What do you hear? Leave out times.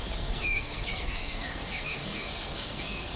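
Open-field ambience: small birds chirping on and off throughout over a steady high hiss.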